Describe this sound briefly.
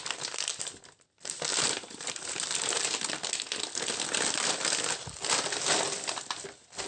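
Stiff plastic packaging crinkling and rustling as a parcel wrapped in a pet-food bag is handled, cut into with scissors and pulled open. It comes in several spells with short pauses between them.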